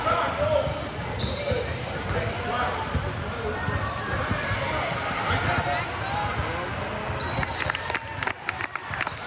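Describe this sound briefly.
Basketball being dribbled and bounced on a hardwood court, with indistinct shouting from players and spectators echoing in a large gym hall.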